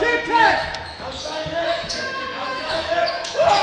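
A basketball being dribbled on a hardwood gym floor, several bounces ringing in a large hall, with players' voices calling out over it.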